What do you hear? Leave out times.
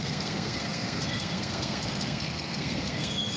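A procession of classic Vespa scooters riding past, many small two-stroke engines running together in a steady, loud, continuous mass of engine noise. Short high-pitched tones sound over it again and again.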